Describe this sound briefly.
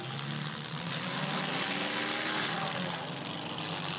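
Several figure-8 race cars' engines revving and easing off as they race around a dirt track. Their pitches rise and fall in overlapping sweeps.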